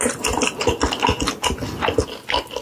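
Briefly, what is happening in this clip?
Close-miked biting and chewing of crispy fried chicken: irregular crunches and crackles of the breading.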